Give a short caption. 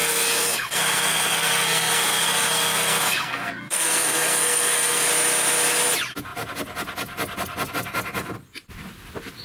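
Corded circular saw running and cutting through two-by-six lumber, loud and steady.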